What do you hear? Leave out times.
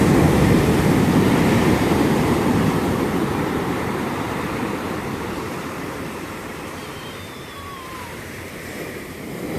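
Ocean waves breaking on a sandy beach, with the foam washing up the sand.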